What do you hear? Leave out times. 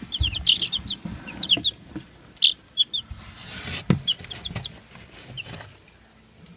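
Young chicks peeping.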